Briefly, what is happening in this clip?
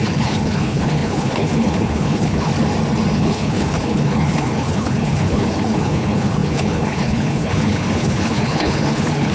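A steady low rumble, with a few faint clicks and taps scattered through it as a wooden spatula stirs rice in a steel cooking pot.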